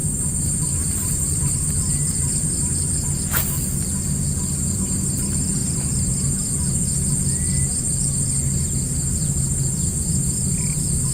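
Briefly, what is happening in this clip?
Steady chorus of insects, a shrill high drone over a faster pulsing band, with a steady low hum underneath.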